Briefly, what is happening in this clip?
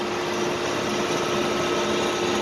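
Farm tractor engine running steadily at a constant speed, heard close to its upright exhaust stack.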